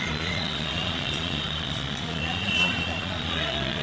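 Outdoor ambience of a cricket ground: indistinct distant voices of players and onlookers over a steady low rumble.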